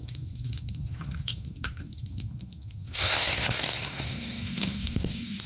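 Cumin seeds crackling faintly in hot mustard oil in a kadai. A little over two and a half seconds in, a loud sizzle starts suddenly as garlic goes into the hot oil, and it keeps sizzling with scattered pops.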